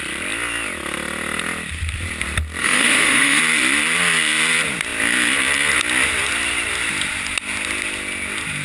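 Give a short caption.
Motocross bike engine heard from the rider's helmet, revving hard and falling away again and again as the throttle is opened and closed through the gears.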